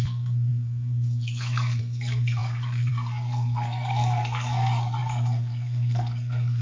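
Apple cider vinegar poured from a plastic jug into a glass measuring cup, the liquid splashing into the cup from about a second in. Under it, and louder, is a steady low hum.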